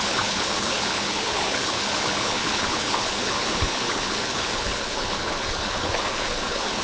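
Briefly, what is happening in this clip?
A spoon scraping and knocking against a large metal pan as a curry is stirred, each knock leaving a short ring from the pan, over the sizzle of the curry cooking.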